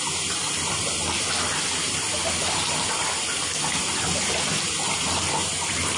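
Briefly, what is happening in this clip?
Handheld shower spraying water onto a person's head and shoulders: a steady rush of running water, swelling a little now and then.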